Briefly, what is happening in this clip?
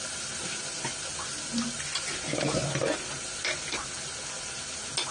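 Spice paste of garlic, coconut, curry leaves and ginger frying in hot oil in an aluminium pot, sizzling quietly.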